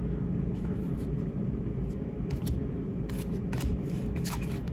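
Baseball trading cards being flipped through by hand, a handful of brief papery swishes as each card slides off the stack, over a low steady background hum.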